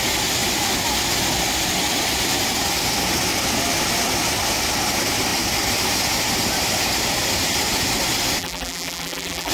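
Hunua Falls waterfall pouring into its plunge pool: a steady, even rushing of falling water.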